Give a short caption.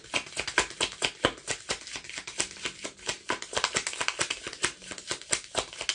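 Tarot deck being hand-shuffled.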